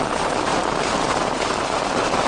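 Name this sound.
rain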